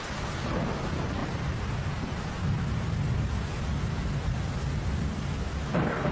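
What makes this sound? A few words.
thunderstorm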